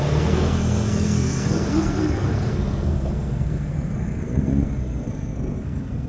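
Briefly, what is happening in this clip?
Sports car engines revving and accelerating. The engine note climbs and falls several times.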